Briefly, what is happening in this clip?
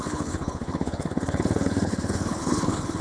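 Trail motorcycle's engine running under way over a rough, muddy track, its pitch rising and falling with the throttle.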